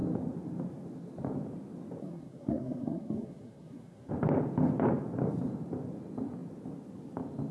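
Aerial firework shells bursting in a series of booms, each trailing off in a long echo; the loudest cluster of bursts comes a little past the middle.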